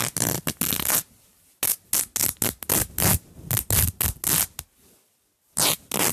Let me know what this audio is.
Ripping a fabric bedsheet close to the mic.